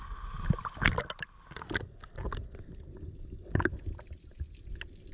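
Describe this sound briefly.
Water sloshing and gurgling.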